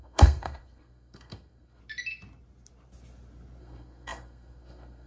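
Two dull thumps about a second apart, followed by a brief high chirp and, near the end, a small click.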